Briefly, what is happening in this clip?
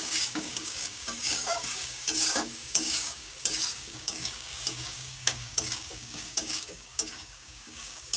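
Sauce-coated chicken and onions sizzling in a black wok with a steady hiss.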